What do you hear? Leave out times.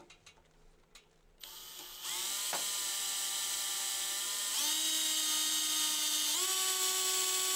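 Cordless drill drilling a hole through thin sheet-metal stove panel.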